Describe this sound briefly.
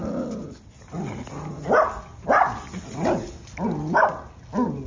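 Miniature Schnauzer puppies barking and yapping in play: a string of about eight short, high barks.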